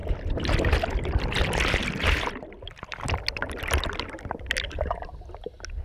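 Underwater rush of air bubbles churning around a submerged action camera just after a plunge into a lake, heard muffled through the water. About two and a half seconds in it eases to scattered bubble pops and clicks, then swells again near the end.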